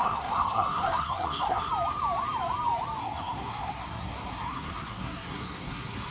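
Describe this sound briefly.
Ambulance siren passing through heavy rain.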